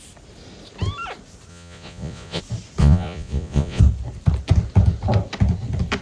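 A newborn kitten gives a short, high squeak about half a second in and another near the end. Between them come close, wet clicks and soft thumps as the mother cat licks and grooms it.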